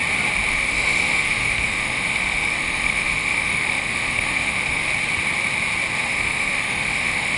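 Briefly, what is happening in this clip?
Steady rush of water pumped over a sheet-wave surf ride, running evenly without a break.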